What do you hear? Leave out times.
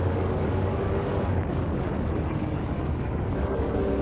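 Sportsman stock car's engine at racing speed, heard from a camera mounted on the car.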